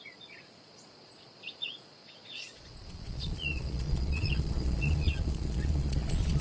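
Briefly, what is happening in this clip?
Ambient birdsong: scattered short bird chirps over a steady high tone.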